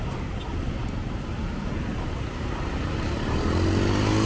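Street traffic noise, with a vehicle engine nearby rising in pitch and getting louder over the last second or so as it accelerates.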